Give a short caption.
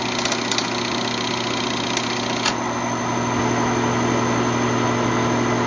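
Film projector running: a steady motor hum with the fast, even clatter of the film being pulled through the gate.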